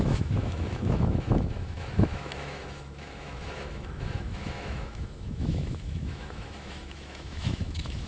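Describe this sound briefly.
Wind buffeting the microphone of a camera skiing down a slope.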